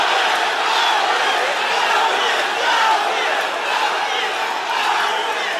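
A big arena crowd going crazy: steady cheering and shouting from many voices blended together.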